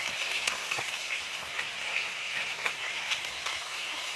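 Trout pieces frying in hot oil in a pan over a wood fire: a steady sizzle with scattered pops.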